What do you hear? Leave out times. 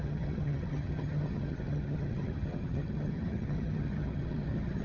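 Freight cars of a slow-moving mixed freight train rolling past: a steady, continuous rumble of steel wheels on the rails.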